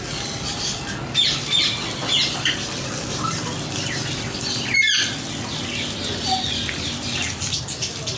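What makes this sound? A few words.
parrot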